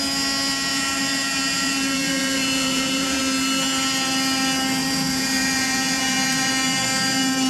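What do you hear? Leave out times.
Battery-powered toy washing machine switched on, its small motor running with a steady buzzing hum that starts suddenly and holds the same pitch throughout.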